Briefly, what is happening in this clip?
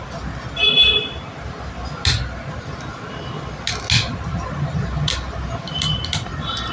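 Small metal tool clicking and scraping against the LED chips on an LED bulb's aluminium board as a part is pried off. There are about seven sharp, irregular clicks.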